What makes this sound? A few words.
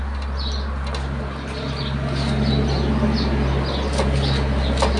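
birds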